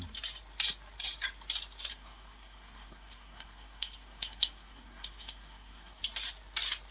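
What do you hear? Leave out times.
Metal kitchen tongs clicking and scraping against a stainless-steel colander and a frying pan while cooked spaghetti is lifted across and mixed into tomato sauce. The sound comes in irregular clusters of short clatters with quieter gaps between them.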